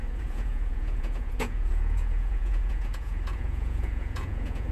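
Inboard engine of a motorized outrigger fishing boat (bangka) running steadily, with a low rumble, and a sharp knock about one and a half seconds in.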